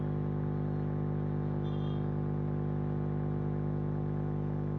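A steady buzzing hum with many even overtones, unchanging in pitch and level.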